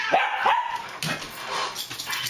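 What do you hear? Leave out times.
Small white dog barking and yipping at dogs on the television: a short high whine.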